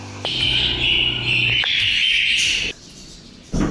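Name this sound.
rooster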